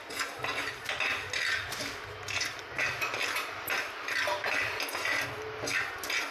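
Steel spoon stirring and scraping foxtail millet as it dry-roasts in a steel pan, in repeated quick strokes.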